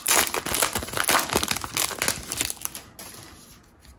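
The plastic wrapper of a 2020 Topps Heritage Minor League baseball card pack being torn open and crinkled by hand: a quick run of crackly rips and crinkles that stops about three seconds in.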